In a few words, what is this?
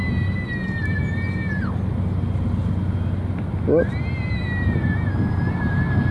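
train horn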